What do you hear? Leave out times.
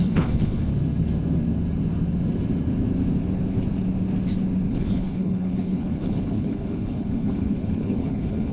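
Inside the cabin of a MAN 18.310 city bus: its compressed-natural-gas engine drones with the Voith automatic gearbox, the pitch rising and falling as the bus speeds up and slows, mixed with road rumble.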